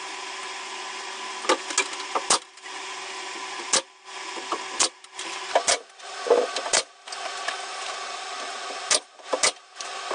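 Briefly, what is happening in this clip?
Pneumatic brad nailer firing brads into pallet-wood railing: a string of sharp shots at irregular spacing.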